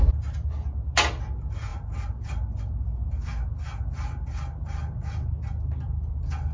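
Ratchet wrench clicking in an even run of about three clicks a second while loosening an exhaust manifold nut, after a single sharper click about one and a half seconds in.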